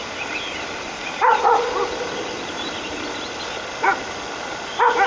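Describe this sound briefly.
An animal barking over and over.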